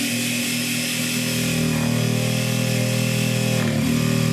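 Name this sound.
jigsaw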